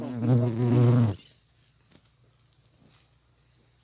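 A flying insect buzzing close to the microphone for about a second and a half, its pitch wavering as it passes, then cutting off.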